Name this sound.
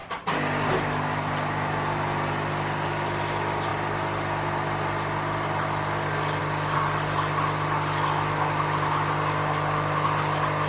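coffee machine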